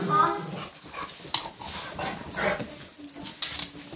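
Two dogs play-fighting on a bed: a short whining call at the start, then scuffling on the bedding and a faint low growl near the end.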